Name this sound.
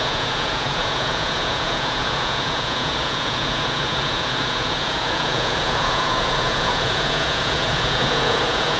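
glider airflow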